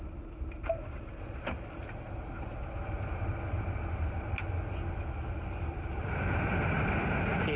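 Cabin of a 2011 Lincoln MKX with the engine idling as a low steady hum, a few short clicks from the climate-control buttons being pressed. About six seconds in, the air-conditioning blower fan comes on and grows louder as a hiss.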